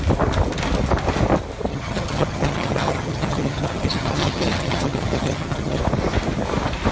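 Wind buffeting the microphone over a steady rush of water along a fishing boat's hull, with frequent knocks and slaps as pole-caught fish land on the deck.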